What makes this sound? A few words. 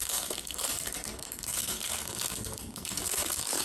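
plastic wrap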